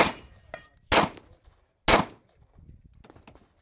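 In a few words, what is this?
pistol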